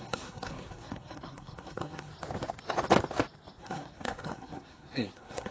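Scattered knocks and clicks of plastic centre-console trim being handled and pressed into place around a Proton Wira's manual gear lever, the loudest knock about three seconds in, over a low steady hum.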